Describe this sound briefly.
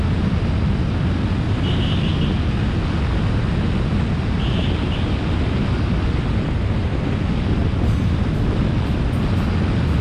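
Steady wind rush on an action camera's microphone during a road ride, with the low running noise of the vehicle and tyres underneath.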